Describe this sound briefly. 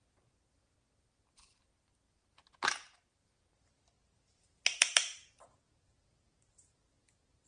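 Small plastic toy containers being handled and opened close to the microphone: scattered sharp plastic clicks and taps.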